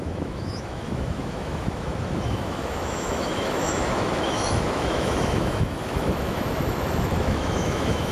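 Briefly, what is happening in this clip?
Fast-flowing river water rushing steadily, with wind buffeting the microphone.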